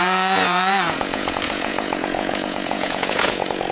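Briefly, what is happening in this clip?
Gas chainsaw cutting through a tree, revved up and down in short bursts.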